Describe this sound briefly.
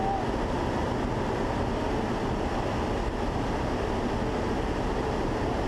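Loud steady roar inside a military transport aircraft's cabin in flight with the rear ramp open: engine drone and wind rushing in.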